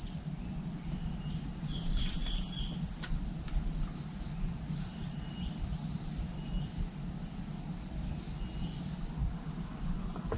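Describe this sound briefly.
Insects droning steadily in two high-pitched tones, with scattered faint clicks and a low rumble underneath.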